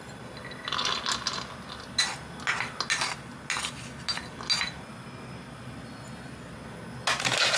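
Wooden spoon and ceramic plate knocking against a ceramic bowl as diced vegetables are scraped in: a string of light clinks and taps, then a louder, denser clatter near the end.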